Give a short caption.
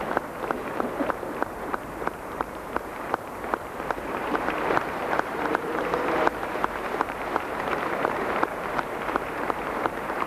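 Audience applause.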